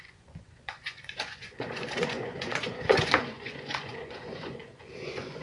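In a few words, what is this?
exercise wheel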